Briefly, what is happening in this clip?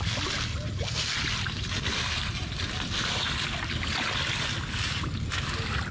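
A stick probing and dragging through wet mud, dead leaves and shallow water: irregular squelching, splashing and crackling strokes at an uneven pace.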